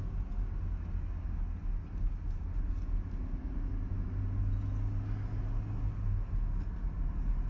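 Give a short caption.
Inside a moving car: a steady low rumble of engine and road noise, the engine note shifting up and down with speed.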